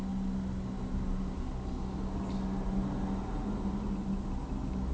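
Steady low hum from a running motor or appliance, with a faint click or two about two and a half seconds in, which may be the Airedale terrier puppy gnawing an apple core.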